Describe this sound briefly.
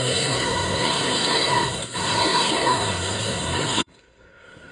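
Small handheld grinder with a cutoff wheel cutting the lip off an aluminum Recaro seat side bracket.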